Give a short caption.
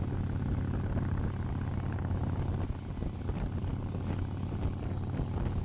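Motorcycle engine running steadily at cruising speed while riding, with wind noise on the microphone.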